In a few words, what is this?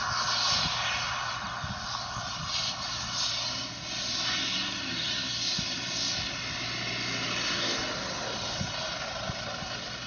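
engine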